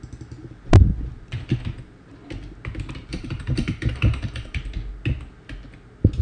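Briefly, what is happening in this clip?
Typing on a computer keyboard: a run of uneven keystrokes.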